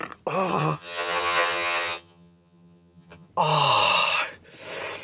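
A man groaning in pain and letting out long hissing breaths: two groans, the second falling in pitch, each running into a hiss. A short groan comes near the end.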